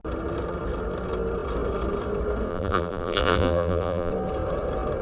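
Tram running along street rails, heard from inside the driver's cab: a steady mechanical hum and rattle, with a couple of sharp clatters about three seconds in.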